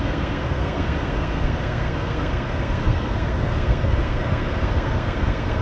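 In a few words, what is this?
background noise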